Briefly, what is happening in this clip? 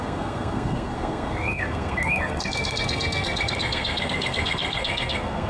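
A small songbird calling.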